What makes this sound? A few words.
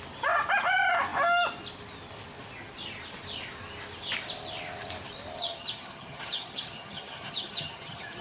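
rooster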